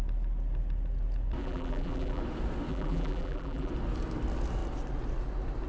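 Cabin noise of a Tata Tiago diesel hatchback on the move: a steady low rumble of engine and road. About one and a half seconds in, the noise turns fuller, with a steady hum added.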